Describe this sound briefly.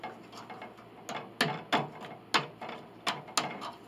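Small hammer tapping wooden pinblock pieces into a tight fit under a piano's cast-iron plate: a series of irregular sharp taps and knocks.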